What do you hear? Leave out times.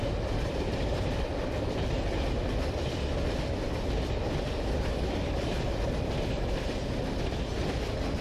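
Freight train of covered hopper wagons running past at close range, its wheels clattering on the track.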